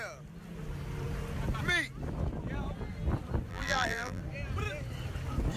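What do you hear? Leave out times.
Jet ski engines running with a steady low hum.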